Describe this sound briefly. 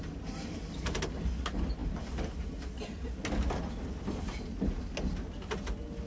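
Choshi Electric Railway electric railcar running along the track: a steady low rumble of wheels on rail with a low hum, and many irregular clicks and knocks from the rails and points.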